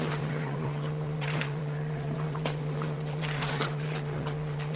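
Steady low electrical hum with a fainter higher tone, under scattered short sharp clicks and small knocks.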